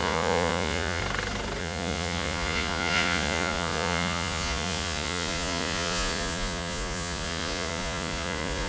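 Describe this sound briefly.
Twin-turbine helicopter with a fenestron tail rotor touching down and running on the ground with a steady high turbine whine over the rotor noise.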